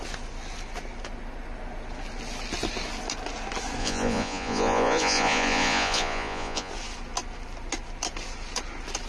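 Scattered sharp clicks of controls and trim being handled inside a car cabin, with a brief indistinct voice about four to six seconds in.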